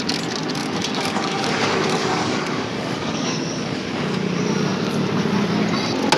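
Lever chain hoist ratcheting in quick clicks for the first half-second as its handle is pumped, then steady street traffic noise with voices, and a sharp click near the end.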